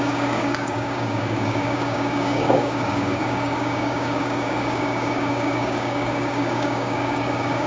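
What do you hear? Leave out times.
Steady electrical machine hum.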